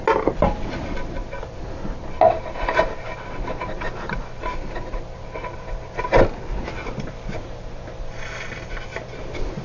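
Scattered light clicks and knocks as a Sony PS-X45 turntable's platter and tools are handled and the platter is fitted back on by hand, over a faint steady hum.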